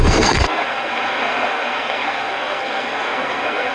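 A brief rush of river water noise that cuts off abruptly under a second in, leaving near silence with only a faint hiss.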